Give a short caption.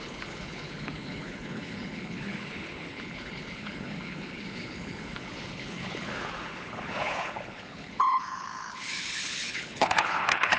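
LEGO Mindstorms robot driving on a tabletop: its motors running and wheels rolling with a steady mechanical hum.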